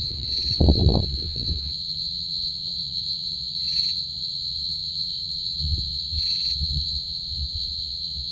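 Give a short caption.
Steady, high-pitched drone of an insect chorus.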